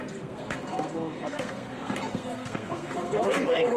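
Football being kicked during a small-sided match on artificial turf: several sharp kicks or knocks spread across a few seconds, over the voices of players and spectators, with shouting near the end.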